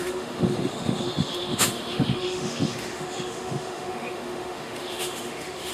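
Small birds chirping while a hen pecks among gravel and weeds, with a few sharp taps, the loudest about one and a half seconds in.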